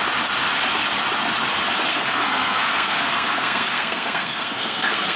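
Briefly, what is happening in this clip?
Karakoram Express passenger train passing at high speed behind an HGMU-30 diesel-electric locomotive. The locomotive's engine is heard first.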